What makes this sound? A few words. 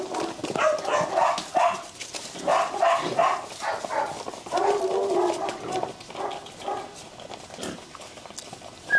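puppy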